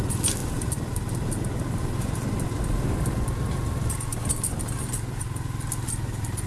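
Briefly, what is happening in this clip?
Small motorcycle engine running steadily while riding a rough forest dirt trail, with many rattling clicks from the bike over the bumps.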